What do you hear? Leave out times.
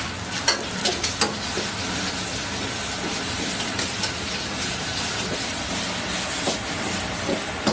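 Butter chicken gravy sizzling in an iron pan over a high gas flame, under a steady rushing noise. A steel ladle stirs it and clanks sharply against the pan about a dozen times.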